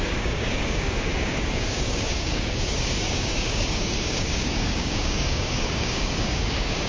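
Floodwater rushing out of open dam spillway gates and churning over the baffle blocks below: a loud, steady rush of water.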